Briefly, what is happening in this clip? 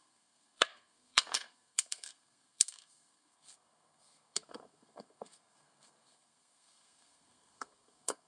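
Sharp metallic clinks and knocks of a small chrome 1/4-inch ratchet being set down and handled on a workbench top.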